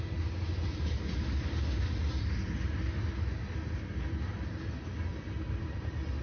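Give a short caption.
Loaded crude-oil tank cars of a heavy freight train rolling past close by: a steady rumble of steel wheels on rail with clickety-clack over the rail joints.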